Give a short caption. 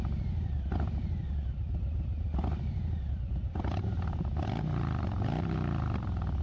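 Harley-Davidson Milwaukee-Eight 117 V-twin running through TAB Performance slip-on mufflers. It rides up and revs with a deep rumble.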